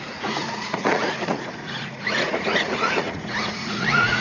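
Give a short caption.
Two Losi LMT radio-controlled monster trucks racing, their electric brushless drivetrains whining and rising and falling in pitch as the trucks accelerate, jump and land.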